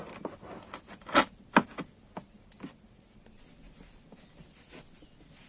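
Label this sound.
pots and cleaver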